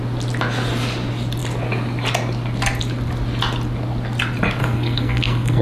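Close-up chewing and wet mouth sounds from people eating collard greens and soul food, with scattered small smacks and clicks over a faint steady low hum.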